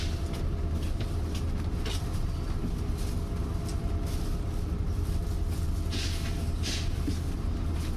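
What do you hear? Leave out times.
Volvo B9TL double-decker bus on the move, heard from inside.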